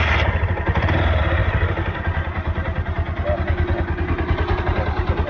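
Bajaj Pulsar single-cylinder motorcycle engine kick-started and catching at once, blipped up twice in the first second or so, then settling into a steady, evenly beating idle.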